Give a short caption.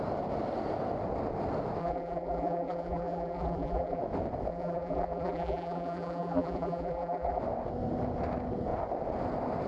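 Snowmobile running at speed, its engine a loud, steady noise heard from the rider's seat.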